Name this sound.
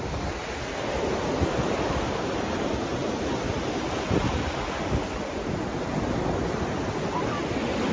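ocean surf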